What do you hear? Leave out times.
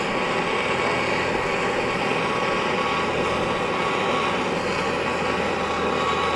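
Oxy-fuel torch flame hissing steadily as it heats a crucible of silver powder to melt it, with a thin steady high tone in the hiss.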